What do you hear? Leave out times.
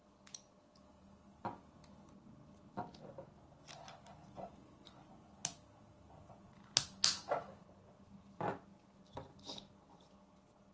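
Plastic K'nex rods, connectors and gears clicking and snapping together as they are handled and fitted by hand. Irregular sharp clicks.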